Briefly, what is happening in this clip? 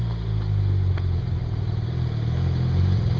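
1987 Mazda RX-7 turbo's rotary engine running as the car drives up, growing steadily louder as it approaches.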